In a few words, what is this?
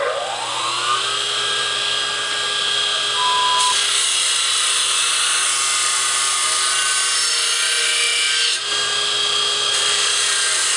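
belt grinder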